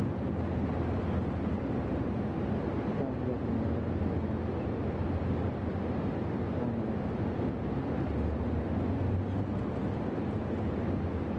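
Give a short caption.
Steady, even rumbling background noise of the large mosque hall during the silent final sitting of the prayer, with no distinct events.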